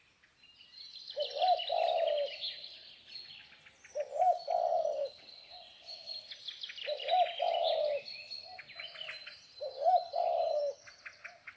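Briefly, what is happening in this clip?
Birdsong.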